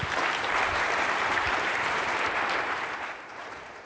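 Audience applauding, steady at first, then fading from about three seconds in and cutting off suddenly just before the end.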